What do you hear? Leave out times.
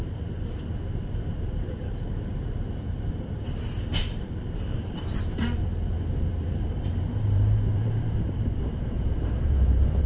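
On-board sound of a KiHa 110 series diesel railcar under way: a steady low rumble of the underfloor diesel engine and the wheels on the rails.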